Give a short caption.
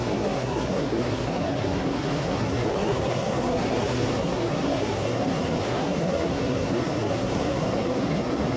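Steady rumbling drone of a center-console boat's outboard motor running through rough inlet water, mixed with wind and the wash of breaking waves.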